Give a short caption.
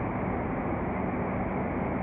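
Steady din of a busy railway station under its roof, with trains standing at the platforms. A constant low hum runs under an even rumbling wash of noise, and no single event stands out.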